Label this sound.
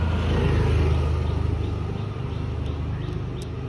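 vehicle, bird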